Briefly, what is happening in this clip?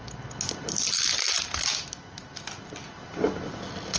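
Screw cap being twisted off a glass bottle of roasted snack mix, with small clicks and knocks of the glass on a wooden table. There are short noisy scrapes of the lid coming free.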